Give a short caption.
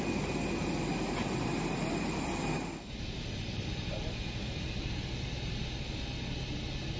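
Steady apron noise of aircraft and ground vehicles, a broad rush with faint high steady tones.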